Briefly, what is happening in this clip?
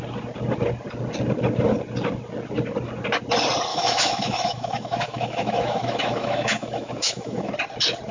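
Brastemp front-loading washing machine tumbling a wash load of bedding: a steady hum from the drum motor with wet fabric and water churning as the drum turns, and occasional short sharp clicks.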